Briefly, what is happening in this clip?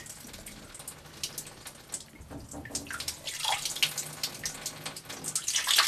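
Water dribbling and splashing out of a boat engine's raw-water impeller pump as its cover plate is undone and taken off.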